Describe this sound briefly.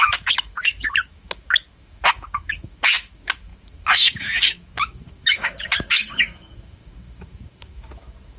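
Male budgerigar warbling and chattering: a run of short chirps and clicks.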